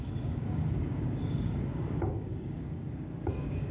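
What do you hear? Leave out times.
Busy street-market ambience.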